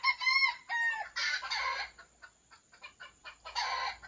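Game roosters crowing and clucking: several overlapping arched crows in the first second, then two harsher, noisier calls, about one and a half seconds in and again near the end.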